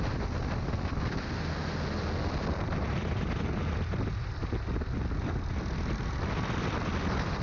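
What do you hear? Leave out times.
Go-kart running at speed, heard from onboard: a steady, loud low engine drone with road and air noise, chasing another kart.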